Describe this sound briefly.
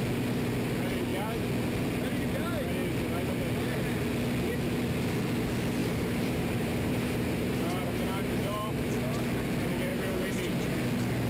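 Single-engine light aircraft's piston engine and propeller droning steadily at one pitch, heard from inside the cabin.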